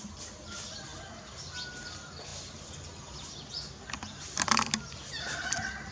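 Outdoor rural ambience: birds chirping and calling in short high notes and whistles, with insects in the background. A louder, brief call stands out just under four and a half seconds in.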